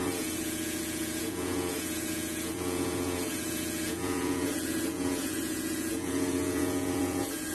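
Diesel injection pump test bench running, its drive motor spinning a Bosch VE rotary injection pump at steady speed: a steady mechanical hum with a high hiss.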